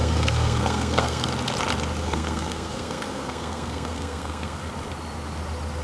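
Dodge Charger police car pulling slowly away: a faint low engine rumble that fades over the first three seconds, with a few light clicks about a second in.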